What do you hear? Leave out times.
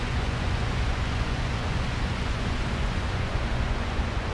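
Lotus sports car driving at speed on a race track.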